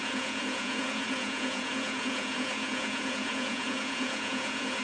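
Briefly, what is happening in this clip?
Electric stand mixer running steadily, its wire balloon whisk beating sponge-cake batter in a stainless steel bowl.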